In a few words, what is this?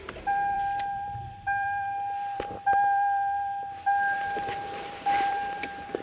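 car chime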